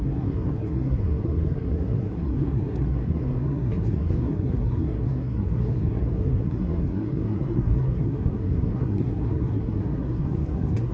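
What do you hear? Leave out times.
Steady low cabin roar of an Airbus A220-300 in flight, engine and airflow noise heard from inside the cabin, with a faint steady whine above it.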